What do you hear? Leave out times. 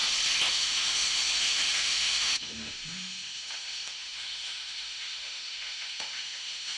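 Whole cencaru (torpedo scad) frying in hot oil in a pan: a loud, steady sizzle.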